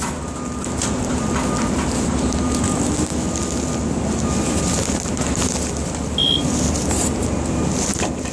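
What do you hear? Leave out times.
Power grinder running steadily against rusty structural steel, a continuous abrasive grinding hiss as rust is ground off the beam.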